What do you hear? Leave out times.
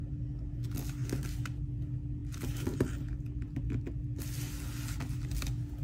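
Paper being handled and torn: scattered rustles, crinkles and short tearing sounds, with a couple of longer tearing or rubbing strokes, over a steady low hum.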